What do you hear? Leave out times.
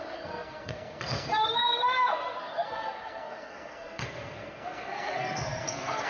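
Volleyball rally in an echoing gym.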